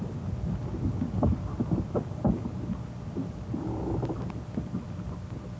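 Steady low hum of an old film soundtrack, with scattered clicks and a few soft thumps, the loudest about one and a half and two and a half seconds in.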